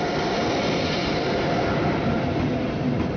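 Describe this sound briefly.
A Class 101 electric locomotive hauling Intercity coaches rolls past over curved track and points.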